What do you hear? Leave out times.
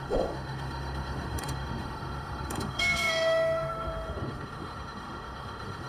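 Kubota DC-68G combine harvester's turbocharged four-cylinder diesel engine (Kubota V2403) idling steadily.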